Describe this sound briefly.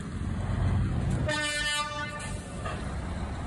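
Truck horns tooting as lorries pass with their diesel engines running.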